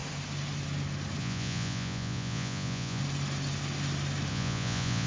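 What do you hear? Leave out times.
Heavy harvest machinery running steadily: a diesel engine drone over a broad hiss.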